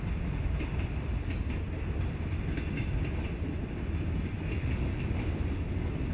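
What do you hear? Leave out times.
CSX freight train rolling past at speed, its steel wheels on the rails making a steady, loud, low-heavy noise.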